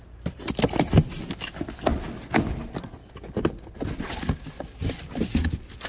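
Cardboard boxes being handled: a box holding a brake rotor is pulled from a shipping carton and its flaps opened. It makes a string of irregular knocks, taps and scuffs.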